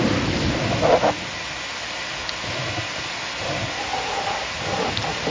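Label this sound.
room tone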